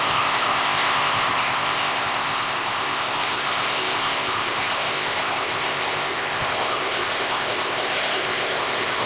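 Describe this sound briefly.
Claas Lexion 660 combine harvester threshing barley and unloading on the move, with a John Deere 6195R tractor running alongside: a steady mechanical drone and rush that grows gradually louder.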